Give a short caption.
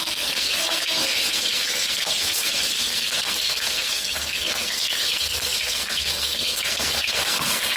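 Two whole fish frying in hot oil in a steel wok.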